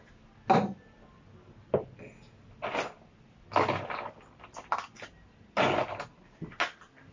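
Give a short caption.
Plastic cup and plastic scoop handled while preparing milk tea.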